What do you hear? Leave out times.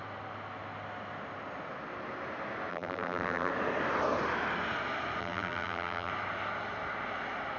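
Emergency vehicles driving by, a steady mix of engine and road noise that swells and fades.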